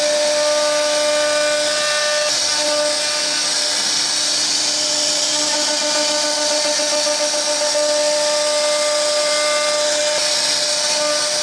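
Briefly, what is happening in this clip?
CNC router spindle running at a steady high whine as its bit carves a twisted rope pattern into a wooden door panel, with a hiss of wood being cut.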